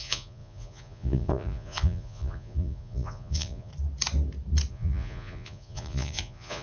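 Fingers picking and peeling sticky tape off a metal fidget slider. It makes irregular sharp clicks and crackles over a low handling rumble that grows louder about a second in.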